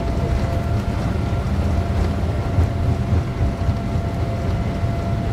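Cabin noise inside a Boeing 787 Dreamliner rolling on the ground: a steady low rumble from the engines and the aircraft's movement, with a faint steady whine above it.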